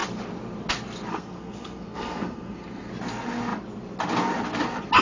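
Printer running in short, irregular mechanical bursts, the sound the puppy is reacting to, with two sharp snaps, about a second in and the louder one near the end.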